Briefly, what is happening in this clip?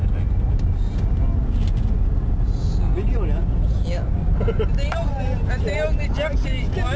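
Steady low rumble of a car on the move, heard from inside the cabin, with faint voices in the car.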